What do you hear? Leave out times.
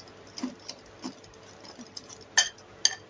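Wire whisk clicking and tapping irregularly against a glass bowl while stirring dry wheat flour and semolina.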